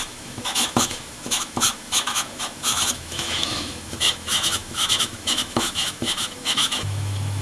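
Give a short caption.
Pencil scratching on paper as cursive letters are written, in quick runs of short strokes with brief pauses between them.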